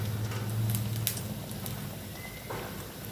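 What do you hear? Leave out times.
Breaded potato-vegetable tikki deep-frying in hot oil in a steel kadai, the oil bubbling, while a slotted steel spoon clinks and scrapes against the pan several times as the patty is lifted and turned.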